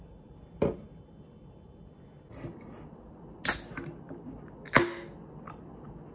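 An aluminium can of Kirin Ichiban Shibori beer being opened: two loud, sharp snaps of the pull tab about a second apart, each followed by a short hiss of escaping gas. A single sharp knock comes earlier, about half a second in.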